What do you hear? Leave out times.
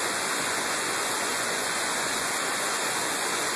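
Steady rushing hiss of wind over the microphone of a camera on a moving motorcycle, even and unchanging, with no engine note standing out.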